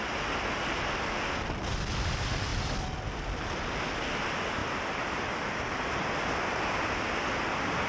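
Freefall airstream in a tandem skydive rushing over the camera microphone: a loud, steady roar of wind noise.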